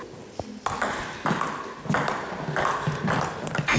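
Table tennis rally: the celluloid ball clicks off the rubber paddles and the table in an even back-and-forth, about one hit every half second to second. Just at the end a loud rising sound cuts in.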